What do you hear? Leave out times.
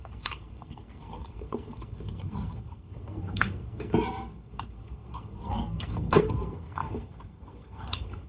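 A man chewing a mouthful of goat meat and fish with okra soup, eaten by hand, at close range.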